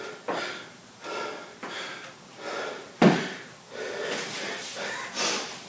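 A man breathing hard and fast, about one loud breath a second, winded from exertion during a power-clean and ring-dip workout. A single sharp knock sounds about midway.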